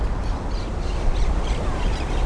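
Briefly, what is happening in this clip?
Birds calling in short, scattered cries over a steady low rumble.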